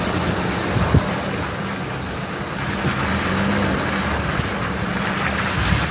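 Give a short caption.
Force Gurkha's diesel engine humming steadily while driving, heard from inside the cabin with road and wind noise, and a few light knocks.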